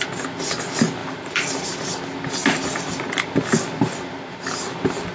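Irregular light clicks and soft scraping strokes, about a dozen spread over a few seconds: small handling noises close to the microphone.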